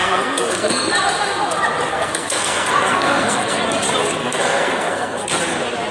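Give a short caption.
Badminton rackets hitting shuttlecocks during doubles rallies: sharp cracks at irregular intervals, over indistinct voices of players.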